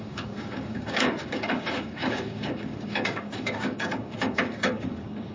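Ratchet wrench clicking in short irregular runs while nuts are worked off a car's grille bracket, with a louder metal clack about a second in.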